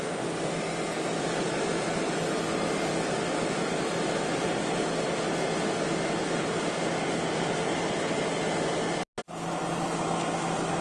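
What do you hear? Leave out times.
Steady cabin noise of a Boeing 747-400 in flight, heard from a window seat: its four GE CF6-80C2 turbofans running, mixed with rushing air and a low steady hum.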